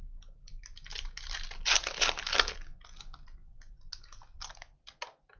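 Shiny foil wrapper of a trading card pack being torn open and crinkled by hand: a dense crackling run about one to three seconds in, then scattered crinkles.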